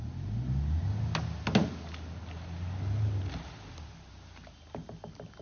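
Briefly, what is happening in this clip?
Mercury outboard motor on an aluminum boat revving up in two swells as the boat is pushed through a shallow creek.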